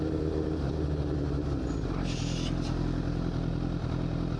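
Sport motorcycle engine running at low speed, heard from on board the bike; its note changes about two seconds in, with a brief hiss just after.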